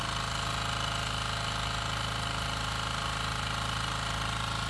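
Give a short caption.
Tohatsu 6 hp four-stroke outboard motor running under way.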